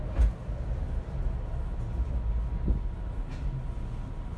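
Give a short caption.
Tatra T4D tram running on its track, heard from inside the car.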